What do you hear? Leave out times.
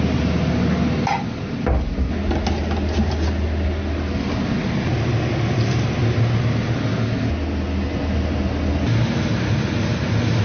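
Kitchen cooking noise: a steady low hum.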